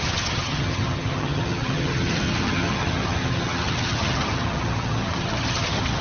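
Fountain jets splashing into a shallow reflecting pool, a steady rush of water. A low steady hum runs under it for the first half and fades out a little after the middle.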